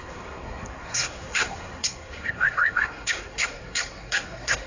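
Sharp clicks, about three a second, starting about a second in, with a quick run of three short rising chirps near the middle.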